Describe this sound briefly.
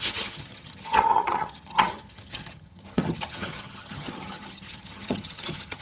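Butter slime being torn off and pressed into small plastic containers by hands in crinkling disposable plastic gloves, a steady crackly rustle with a few sharp plastic knocks now and then.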